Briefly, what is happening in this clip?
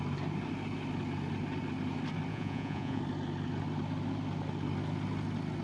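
Diesel engines of a JCB 3DX backhoe loader and a John Deere tractor running steadily at a constant pitch, while the backhoe works its arm to load soil into the tractor's trailer.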